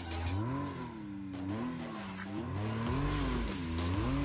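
Can-Am Maverick X3's turbocharged three-cylinder engine revving up and down in repeated throttle blips, about once a second, as the machine crawls up a rocky dirt ledge.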